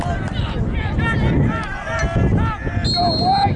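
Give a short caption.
Voices shouting across a lacrosse field.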